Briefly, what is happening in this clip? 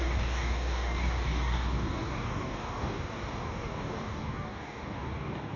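Steady rumble and rushing noise aboard a harbour ferry underway: the boat's engine and water.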